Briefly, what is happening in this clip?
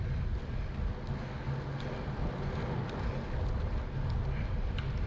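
Wind rushing over a bicycle-mounted action camera's microphone, with a steady low rumble from riding over pavement.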